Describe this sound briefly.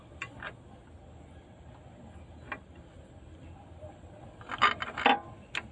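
Sharp metallic clicks and clanks from an improvised puller, a T-handled threaded rod inside a steel tube, being turned and levered with a wrench on a Caterpillar 3116 diesel cylinder head to draw out a broken injector sleeve.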